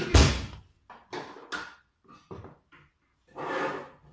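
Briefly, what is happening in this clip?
Dishes and kitchenware clattering as they are handled on a kitchen counter: a run of separate knocks and clinks with short gaps.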